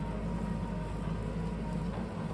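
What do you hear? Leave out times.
JCB backhoe loader's diesel engine running steadily under digging work, with scattered sharp knocks and clanks from the bucket working rock and soil.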